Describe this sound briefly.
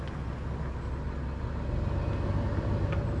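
Off-road 4x4's engine running low and steady as the vehicle crawls over a rock step, with a couple of faint clicks.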